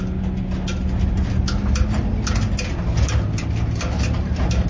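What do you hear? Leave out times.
A motor vehicle's engine running steadily.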